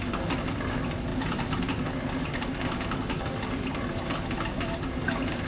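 A lathe turned by hand with a spring-loaded knurling tool just touching the steel work. It gives a steady, faint mechanical rattle with many light, irregular ticks.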